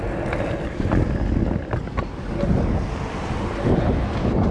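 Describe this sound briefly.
Stunt scooter wheels rolling over wet tarmac and paving: a steady rumble and hiss, with wind on the microphone. A few sharp clacks from bumps.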